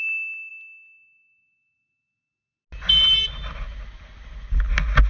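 A single high-pitched bell-like ding that rings and fades over about a second and a half, followed by dead silence. About three seconds in, loud road and vehicle noise cuts back in, with a short sharp tonal burst and two knocks near the end.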